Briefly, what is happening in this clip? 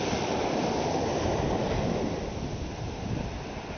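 Ocean surf breaking and washing up a sandy beach.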